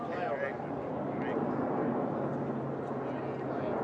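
Spectators' voices chattering in the stands at a ballpark, with a steady low drone growing in underneath from about halfway through.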